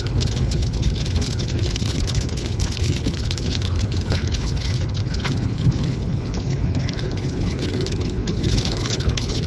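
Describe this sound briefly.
Rain falling on a car's roof and window glass as dense small ticks, over a steady low rumble from the car.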